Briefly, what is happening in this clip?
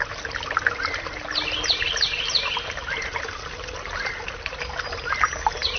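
Brook trickling and babbling over stones.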